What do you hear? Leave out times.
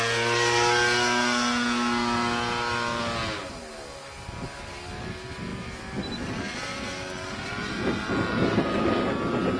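Zero fighter's propeller engine flying past.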